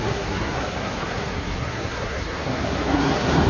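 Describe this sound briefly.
Sea waves washing in, with wind buffeting the microphone.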